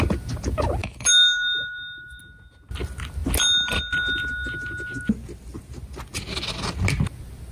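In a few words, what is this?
service bell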